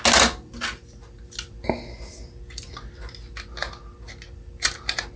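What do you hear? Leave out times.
Small clicks and taps of an Honor Guard pistol's metal fire-control mechanism and polymer grip frames being handled.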